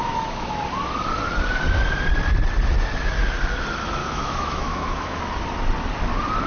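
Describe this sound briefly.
London Fire Brigade fire engine sirens.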